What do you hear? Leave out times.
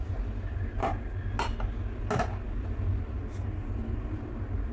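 Spice containers knocking and clicking against each other and the shelf as they are handled and set down.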